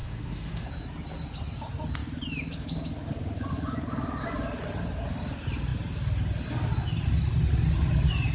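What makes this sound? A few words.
rooster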